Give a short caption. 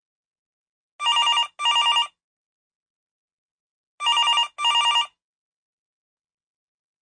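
Telephone ringing in a double-ring pattern.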